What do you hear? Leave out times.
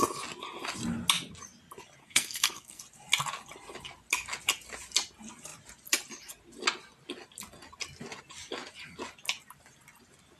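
Wet chewing and lip-smacking of fufu with slimy ogbono and okro soup, eaten by hand.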